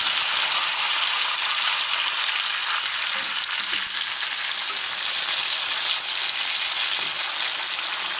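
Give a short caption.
Pieces of carp sizzling steadily as they fry in hot oil in an iron kadai, stirred with a spatula.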